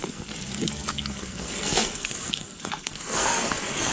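Shallow lake water splashing and sloshing around the hands as a released pike is let go and kicks away, with a short splash about two seconds in and a longer, louder burst of splashing near the end.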